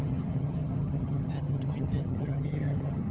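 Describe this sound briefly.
Steady road and engine rumble inside a van cruising on a highway.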